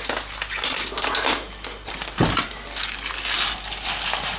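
Plastic bag of rice crinkling as it is handled, with a dull knock about halfway through, then a soft hiss as dry rice is poured from the bag into a saucepan.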